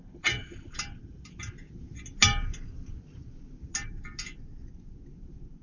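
Spoke wrench clinking against the steel spokes and nipples of a laced e-bike wheel during truing: about seven sharp metallic clinks at irregular intervals, some followed by a brief ring.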